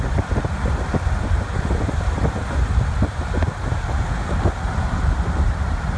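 Car driving at speed across a bridge: steady road and engine noise, with heavy wind rumbling and buffeting against the microphone.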